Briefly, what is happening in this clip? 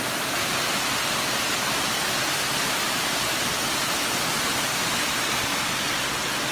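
A few faint taps.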